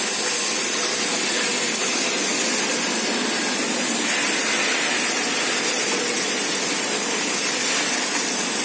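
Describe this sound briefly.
Keshar Extrusion CPVC pulveriser running steadily while grinding CPVC chips, together with its blower and vibrating screen: a loud, even, unbroken industrial din.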